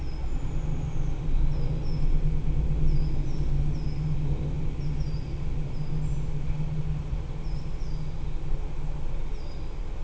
Vilkabrukiai, Lithuania, study of a tower in the forest
some old forest firefighters (at least I think so) tower. calm evening. two omni mics for ambience and contact mic for vibration
11 September 2018, 17:20